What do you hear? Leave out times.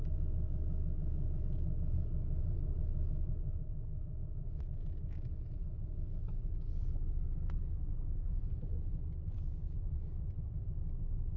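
Car engine and tyres making a steady low rumble, heard from inside the cabin as the car creeps along a dirt farm track, with a few faint clicks and knocks scattered through it.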